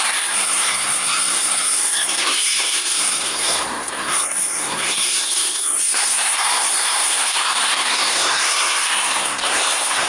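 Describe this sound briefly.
HSP Brontosaurus Pro brushless RC monster truck being driven over asphalt: a high-pitched motor whine and tyre hiss that rise and fall with the throttle.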